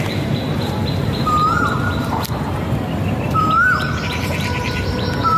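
A bird calling: a short note that rises and then dips, repeated three times about two seconds apart, over steady low background noise.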